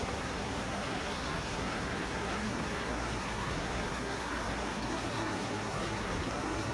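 A steady rushing outdoor noise, even throughout, with no distinct events in it.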